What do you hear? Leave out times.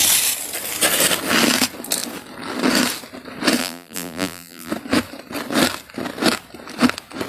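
Loose freezer frost crunching as fingers squeeze and break it up in a plastic bag, a dense, uneven run of small crackles.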